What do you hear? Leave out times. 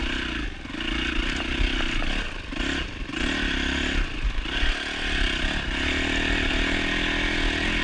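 A 2007 Yamaha YZ450F's four-stroke single-cylinder engine being ridden hard.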